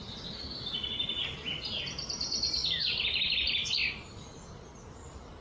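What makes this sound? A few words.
bird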